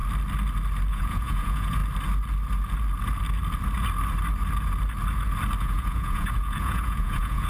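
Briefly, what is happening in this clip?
Kitfox Series 5 light aircraft's engine and propeller running steadily, heard from inside the cockpit: a loud, constant low rumble with a steady high-pitched whine on top.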